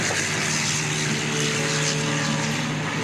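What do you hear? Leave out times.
Light bush plane's piston engine and propeller running at full takeoff power, a steady drone through the takeoff roll and liftoff.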